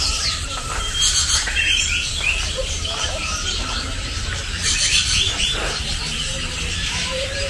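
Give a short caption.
Many small caged aviary birds chirping in short, quick, overlapping calls.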